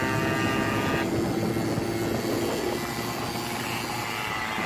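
Yamaha RX two-stroke motorcycle engine running at a steady speed, heard from the rider's seat. Its tone thins about a second in, and again a little past halfway.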